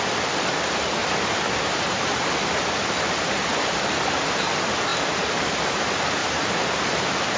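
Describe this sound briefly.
Water pouring over a low concrete weir into churning whitewater below: a steady, unbroken rush.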